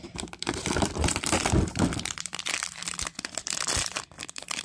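Shiny plastic Disney Doorables blind-bag wrapper crinkling and rustling as it is handled, with a dull knock about one and a half seconds in.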